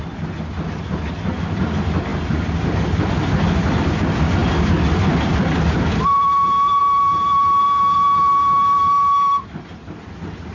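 The locomotive runs for about six seconds, the running noise rising. Its steam whistle then sounds one long, steady blast of about three seconds and cuts off, heard from the cab of the WP class 4-6-2 steam locomotive.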